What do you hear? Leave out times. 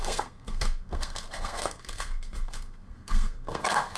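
Hockey card packs being torn open and their foil wrappers crinkled by hand, with busy, irregular crackling and rustling.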